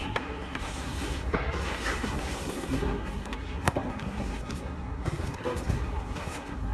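Hands handling a pair of Adidas NMD knit sneakers and a cardboard shoebox: soft rustling with a few light knocks, over a steady low hum.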